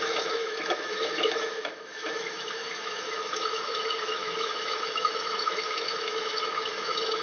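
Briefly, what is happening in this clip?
Fluidmaster PerforMax toilet fill valve refilling the tank.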